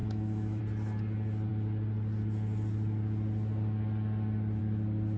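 Steady low background hum with a stack of even overtones, constant in pitch and level.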